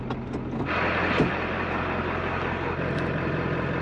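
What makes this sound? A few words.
truck engine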